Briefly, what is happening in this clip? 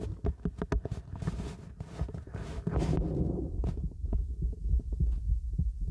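Heartbeat through a stethoscope's diaphragm: a regular run of low lub-dub thumps.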